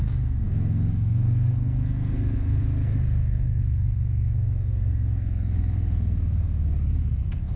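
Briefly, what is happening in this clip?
Harley-Davidson CVO motorcycle's V-twin engine under way, pulling up in pitch and dropping sharply at each upshift several times, with wind rush over the microphone.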